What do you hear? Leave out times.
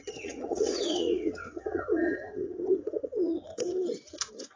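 Fantail pigeons cooing in a loft: long stretches of low, rolling coos broken by short pauses, with high falling chirps in between.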